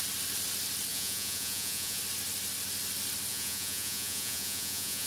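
Onions and tomatoes sizzling steadily as they fry in ghee in a pan.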